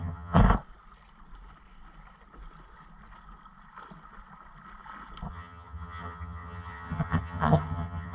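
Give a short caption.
Sea water slapping and sloshing against a small outrigger canoe, with several sharp splashes and knocks.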